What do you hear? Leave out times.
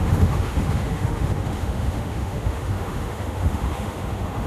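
Wind buffeting the microphone of a moving vehicle, over a low rumble of road noise.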